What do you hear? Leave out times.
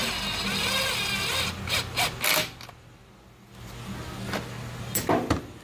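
A ratchet with a long extension and socket working on bolts in a Subaru FB20 engine block, with a few sharp metal clinks.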